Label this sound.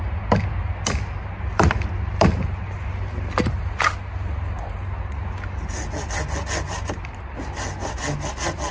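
hatchet, hand saw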